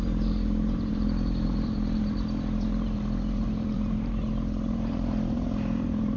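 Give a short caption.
A motor running steadily: a constant low drone that holds one pitch throughout. Faint short high chirps come and go above it.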